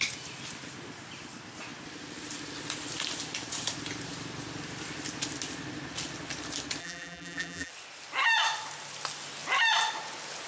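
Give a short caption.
Chickens calling.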